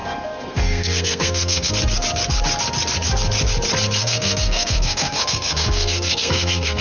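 Hand nail file scraping back and forth over a sculpted acrylic stiletto nail in quick, even strokes, about seven a second, starting about a second in.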